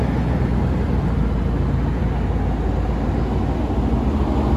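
Audi SQ8's twin-turbo V8 idling steadily, a low even rumble.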